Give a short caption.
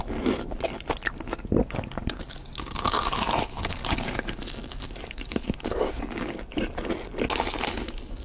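Close-miked biting and chewing of Hot Cheetos-crusted fried food, including a corn dog on a stick: a dense run of crunches from the crumb coating.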